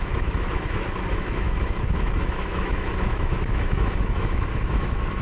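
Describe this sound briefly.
Heavy wind rumble on the microphone over the running motor of the vehicle the camera rides on, with a faint whine that rises and falls as the speed changes.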